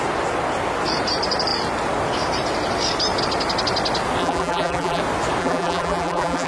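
Steady wind noise, with a small bird chirping high above it about half a second in, a quick trill around two and a half to three and a half seconds in, and more chirps near the end.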